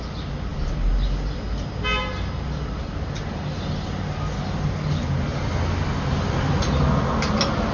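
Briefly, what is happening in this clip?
Street traffic rumbling.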